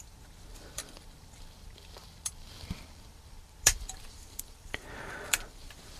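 Hobby knife trimming the leftover gate nubs off plastic kit gears: scattered light clicks and scrapes of the blade on plastic, with a sharper snap about three and a half seconds in. The trimming removes protruding bits of plastic from the spinning pieces.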